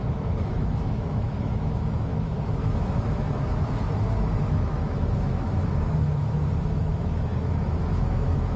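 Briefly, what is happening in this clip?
Scania DC09 five-cylinder diesel of a Scania K250UB midibus running, heard from inside the passenger cabin as a steady low drone.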